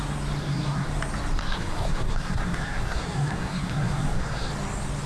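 Outdoor ambience with wind rumbling on the microphone and a steady low hum. Scattered sharp clicks and short high chirps come over it.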